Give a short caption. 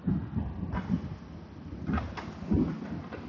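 Irregular light knocks, taps and scrapes of plastic parts and small fasteners being handled and fitted by hand as a motorcycle's air box cover is put back on, with a few louder knocks along the way.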